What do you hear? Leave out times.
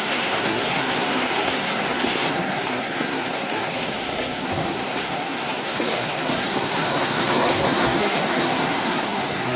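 Small Baltic Sea waves lapping and splashing against the boulders of a stone breakwater.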